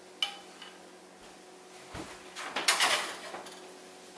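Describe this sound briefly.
A small saucepan and spoon clinking.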